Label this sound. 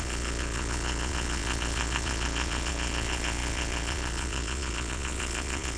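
diesel engine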